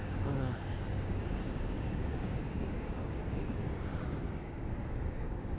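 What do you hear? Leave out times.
Motorcycle riding along a road: steady engine hum under loud rushing wind noise on the microphone.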